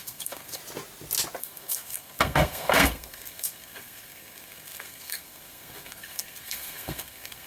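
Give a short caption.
Crafting handling sounds on a wooden tabletop: a run of sharp clicks and taps from a plastic tool and card.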